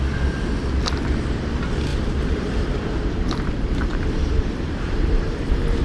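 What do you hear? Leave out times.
Steady low rumble of road and riding noise picked up by a bicycle-mounted camera on city streets.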